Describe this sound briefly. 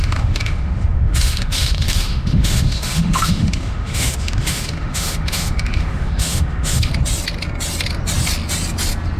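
Aerosol can of spray paint hissing in many short bursts as a coat is sprayed onto a brake caliper, over a steady low rumble.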